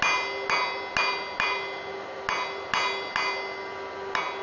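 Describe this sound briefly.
Hand hammer striking hot steel on an anvil while the corners of a square taper are forged in to make it octagonal.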